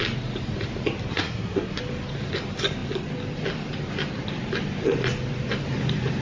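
A person chewing a mouthful of fresh spring roll (rice paper wrapped around shrimp, pork and greens) close to the microphone, with many small wet mouth clicks at an uneven pace and one louder click about five seconds in. A low steady hum runs underneath.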